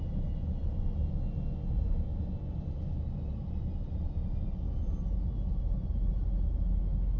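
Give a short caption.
Cummins ISM diesel engine and Voith automatic transmission of a 2000 Gillig Phantom city bus, heard from inside the bus while it drives.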